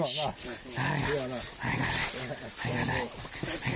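Young German hunting terrier growling in short bouts as it bites and worries a dead wild boar.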